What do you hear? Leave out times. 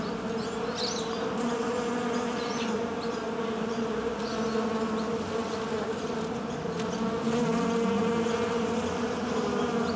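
Honeybees buzzing in a steady droning hum, swelling louder a few times.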